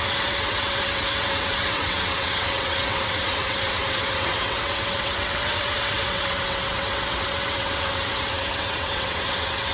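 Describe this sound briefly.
Angle grinder running steadily.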